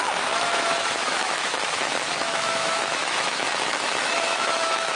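Heavy rain falling steadily, a dense even hiss of drops on water. Faint short held tones recur every couple of seconds above the hiss.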